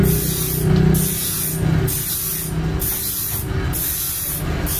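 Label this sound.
hand rubbing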